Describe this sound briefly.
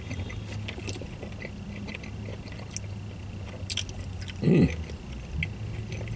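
A man chewing a mouthful of chicken club sandwich, with small wet clicks from his mouth, over a steady low hum.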